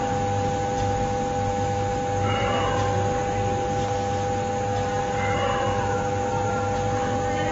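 Steady electrical hum: two constant whining tones over a low hum, with faint soft rustles twice.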